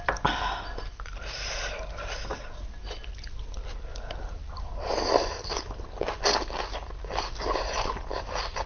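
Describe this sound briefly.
A person chewing a mouthful of rice vermicelli and crisp raw greens, with many small wet crunches and crackles all through.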